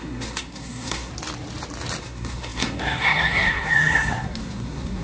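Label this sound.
rooster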